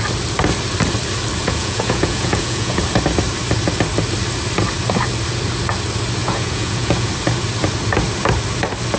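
A wooden spoon scraping and tapping against a nonstick frying pan as fried rice is stirred and tossed, with irregular sharp knocks that come thicker near the end. Under it runs a light sizzle of the rice frying and a steady low hum.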